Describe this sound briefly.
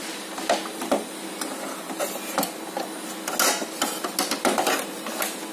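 Irregular plastic clicks and knocks from the HP Designjet 130's printhead carriage cover and its latch being handled and lifted open.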